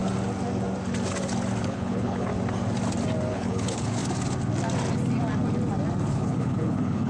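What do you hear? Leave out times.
Outboard boat engine idling with a steady low hum.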